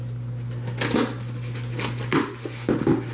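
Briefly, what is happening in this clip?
Cardboard box being opened by hand: several sharp knocks and scrapes of cardboard as the lid is pulled up and folded back.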